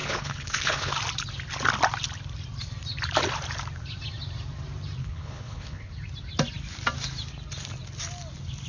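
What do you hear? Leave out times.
Muddy water sloshing and trickling in a shallow dug channel as it is worked by hand and foot.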